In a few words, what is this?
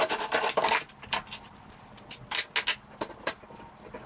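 welder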